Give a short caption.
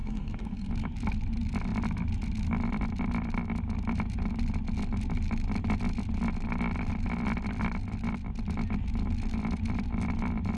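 Side-by-side UTV's engine running steadily as the machine drives a rough dirt trail, with many short clicks and rattles throughout.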